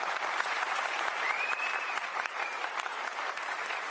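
Audience applauding: dense, steady clapping that eases slightly about halfway through.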